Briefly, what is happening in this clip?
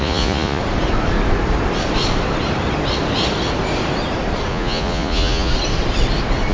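Bushland ambience.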